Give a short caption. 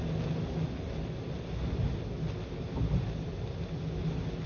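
Steady low rumble of road and engine noise from a vehicle driving at speed on an expressway.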